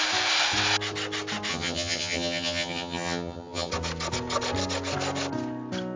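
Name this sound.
sanding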